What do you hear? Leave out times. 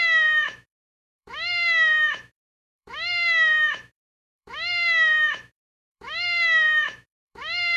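A cat calling in two repeated patterns.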